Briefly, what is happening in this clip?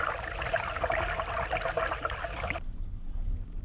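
Small outboard motor running at trolling speed, a steady low hum with water noise around the boat.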